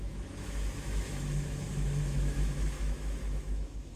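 Automatic car wash machinery working on the car, heard from inside the cabin: a low rumble with a steady hum that swells about a second in and eases near the end, under a hiss. It is a funny sound that seems a little scary.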